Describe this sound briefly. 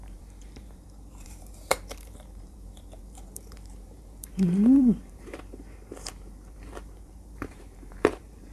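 Close-miked biting and chewing of crunchy slices of sour green mango coated in chili-salt.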